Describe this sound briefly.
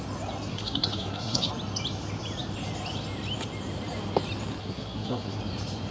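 Songbirds chirping and calling over a steady low background hum.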